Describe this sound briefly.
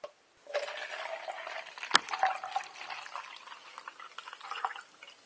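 Liquid splashing and trickling in three stretches, broken by a few sharp knocks.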